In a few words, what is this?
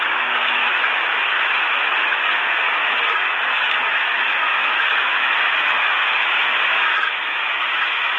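static noise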